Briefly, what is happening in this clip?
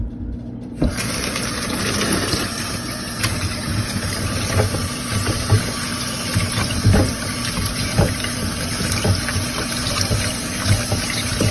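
Kitchen faucet running into a glass bowl of shrimp in a stainless steel sink as a hand swishes the shrimp about to rinse them.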